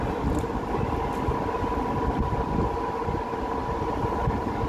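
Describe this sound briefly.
Steady hum of an electric fan running, with an even tone in it and a few faint short clicks of eating.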